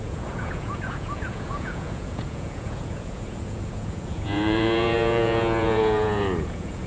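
A cow mooing once, a single long call of about two seconds near the middle that holds its pitch and then falls away at the end.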